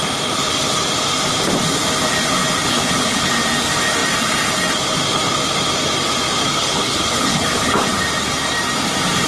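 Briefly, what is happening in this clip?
Sawmill band saw running and cutting through planks.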